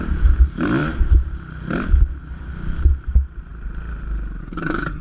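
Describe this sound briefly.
Suzuki motocross bike's engine, heard from a GoPro mounted on the bike, revving up and falling off again and again as it rides the track, with sharp knocks and clatter from the bike over the rough dirt.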